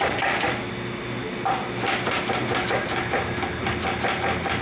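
Kitchen knife chopping green vegetables on a wooden cutting board: quick, regular taps of the blade on the board, about four a second, with a short pause about half a second in.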